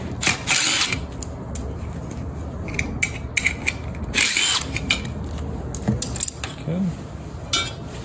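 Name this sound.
cordless drill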